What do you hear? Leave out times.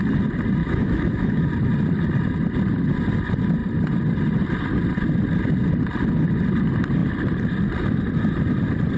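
Motorcycle engine running at a steady cruise, mixed with wind and road rumble, with no change in pace.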